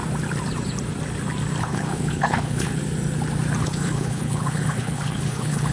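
Small splashes and squelches of hands groping through shallow, muddy water, a few soft ticks scattered throughout, over a steady low hum and a thin steady high tone.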